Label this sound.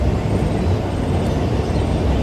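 ambient noise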